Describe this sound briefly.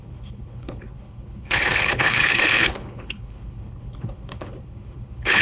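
Small electric motor of a vintage Bowser model steam locomotive trying to run on the track.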